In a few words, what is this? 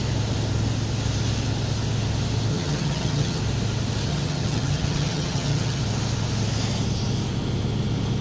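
motorboat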